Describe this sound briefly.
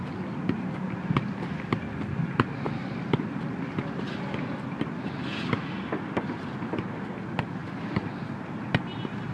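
A leather football being juggled, with irregular short taps as it strikes the boot, thigh and knee. Steady outdoor background noise runs underneath.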